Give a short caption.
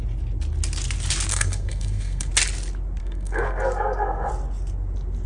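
A dog barking in short bouts, over the crackle and snap of dry vines being pulled off a wire trellis.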